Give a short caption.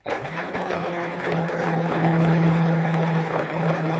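Countertop blender puréeing basil, almonds, olive oil and garlic into pesto.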